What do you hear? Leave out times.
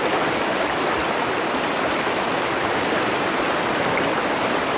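Creek flowing steadily: an even, unbroken rush of running water.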